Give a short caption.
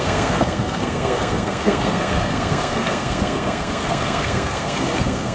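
Geyser vent boiling and gushing, a steady churning rush of bubbling water and escaping steam, with wind buffeting the microphone.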